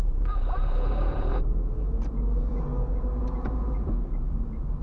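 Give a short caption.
Steady low road and engine rumble heard from inside a moving car's cabin.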